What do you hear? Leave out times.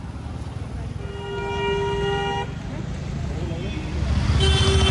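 Car and motorbike horns honking in slow, congested road traffic over a steady low rumble of engines.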